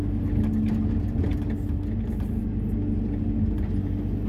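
Hyundai 140 wheeled excavator's diesel engine running at a steady speed, a constant low hum heard from the operator's cab.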